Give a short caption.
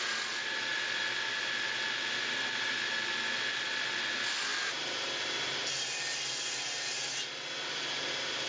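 Belt grinder running, with a steel sword blade pressed against the abrasive belt in repeated passes; each pass is a spell of loud hissing grinding over the machine's steady whine.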